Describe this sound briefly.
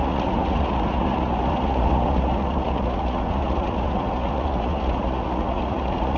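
Steady road noise of a car driving in slow, steady rain, with tyres on wet pavement and a low engine hum.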